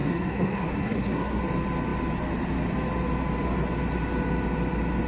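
Diesel engine of a Hino truck-mounted crane running steadily, with a thin steady whine over it.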